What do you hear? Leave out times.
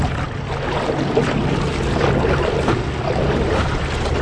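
Water slapping and splashing against a kayak's bow under a bow-mounted camera, with wind buffeting the microphone. A steady low hum runs underneath.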